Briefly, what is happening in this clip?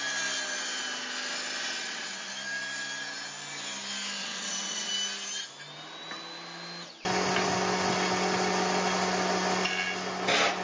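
Table saw ripping old reclaimed wooden boards.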